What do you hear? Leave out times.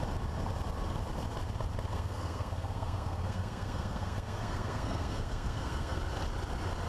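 Single-cylinder dual-sport motorcycle engine running steadily at a constant low speed, heard from on board the bike, with an even rush of wind and road noise over it.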